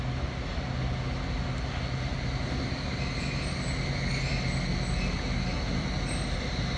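Steady low hum with an even background hiss, like a motor or machine running continuously.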